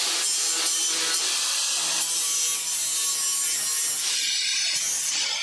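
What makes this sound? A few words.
angle grinder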